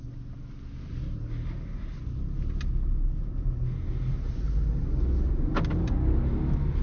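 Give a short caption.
Cabin sound of a 2019 Volkswagen Polo with the 1.0-litre three-cylinder 80 HP petrol engine and manual gearbox, setting off and driving.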